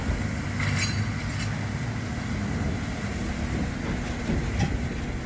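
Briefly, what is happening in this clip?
Diesel engines of a Case backhoe and track machinery running steadily, the engine note shifting as the arm works. Sharp metallic clanks come now and then as the backhoe's rail tongs handle old rail.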